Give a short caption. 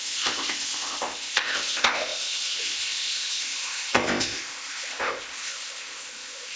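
Ceramic plates and dishes clinking and clattering as they are handled and stacked at a kitchen sink, over a steady hiss.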